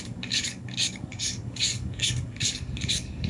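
A toothed steel striker scraping shavings off a magnesium fire-starter block in quick repeated strokes, about three a second: a dry, raspy filing sound.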